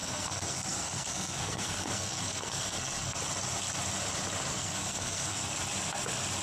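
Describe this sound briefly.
Partly frozen pork chunks frying in oil in a nonstick pan: a steady sizzle, with a few sharp clicks and knocks as more pieces drop into the pan.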